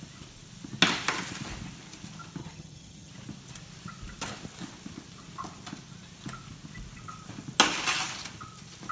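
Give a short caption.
Kitchen tongs clicking and scraping on a metal baking tray as cooked meatballs are picked up.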